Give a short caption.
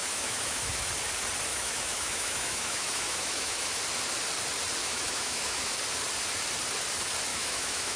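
Steady, even rushing of water.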